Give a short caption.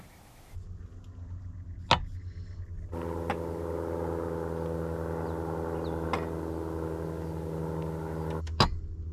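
A few sharp clinks and knocks as metal coffee canisters and a mug are handled and set down on a wooden folding table.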